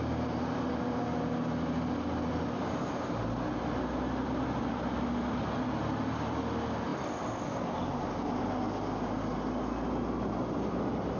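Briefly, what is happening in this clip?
Class 185 diesel multiple unit pulling away from the platform: its underfloor diesel engines run under power.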